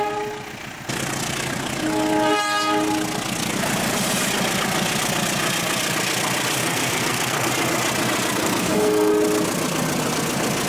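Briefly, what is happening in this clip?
CC 204 diesel-electric locomotive sounding its horn in five blasts.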